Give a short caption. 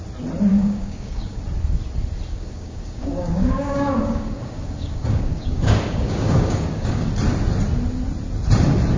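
Young cattle mooing several times.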